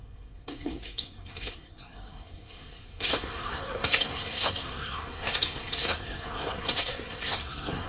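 Cast-iron hand pump being worked: the handle clanks at each up and down stroke while water gushes from the spout into a metal bucket. A few lighter knocks come first, and the pumping and water start about three and a half seconds in.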